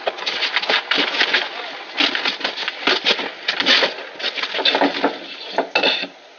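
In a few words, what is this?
packaging and drill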